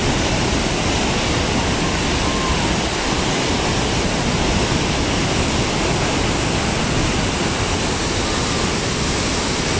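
Murchison Falls on the River Nile, heard close up from the rim of the gorge: a loud, steady, unbroken rush of falling water.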